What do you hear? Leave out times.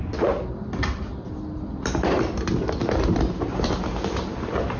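Things being handled and packed into a canvas tote bag on a desk: scattered light taps, knocks and rustles.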